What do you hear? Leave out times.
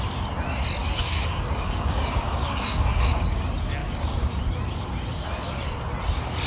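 Wind rumbling on the microphone, with birds chirping.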